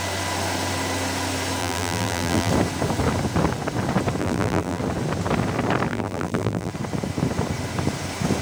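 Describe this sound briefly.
FANUC CNC milling machine running at low spindle speed.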